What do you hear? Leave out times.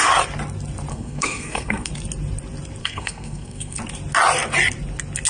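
Metal spoon stirring a thick chicken stew in a pan, with irregular wet scrapes and a few sharp clinks of the spoon against the pan.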